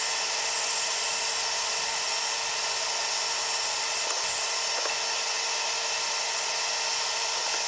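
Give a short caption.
Sandblasting gun in a blast cabinet, hissing steadily as compressed air and abrasive grit strip rust and paint off the pressed-steel body of a 1940s Buddy L toy dump truck, with a steady hum underneath.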